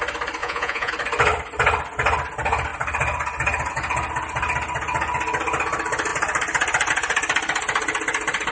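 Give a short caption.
A motor running steadily with an engine-like chug.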